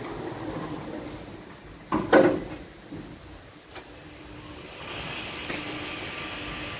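Enor machine-room-less lift: a loud clunk about two seconds in, then the lift's motor starts up, running with a steady hum and a high whine.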